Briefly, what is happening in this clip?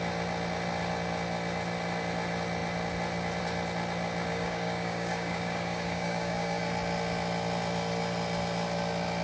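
A steady mechanical hum made of several fixed tones, unchanging in pitch and level.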